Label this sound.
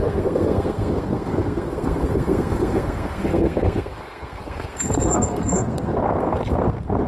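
wind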